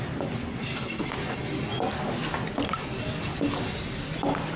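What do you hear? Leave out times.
Dishes being washed by hand at a sink: faint rubbing and scrubbing on crockery, with a series of light clinks as plates and bowls touch.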